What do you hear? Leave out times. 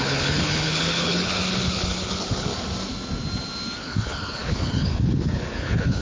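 Electric motor and propeller of a Dynam Beaver RC model plane whining as it passes low for a touch-and-go.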